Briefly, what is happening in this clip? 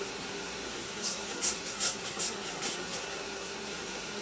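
Scissors snipping through a ponytail of weave hair pulled taut.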